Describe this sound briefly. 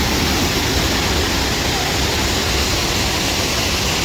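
Steady rush of water pouring down waterfall cascades, an even, unbroken noise.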